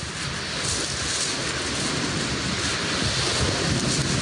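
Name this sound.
ocean waves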